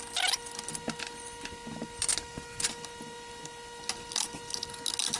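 Scattered light metallic clicks and clinks as a small wrench works a nut off the threaded post of a touch lamp's metal base, and the base and its wires are handled.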